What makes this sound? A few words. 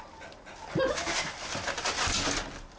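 dog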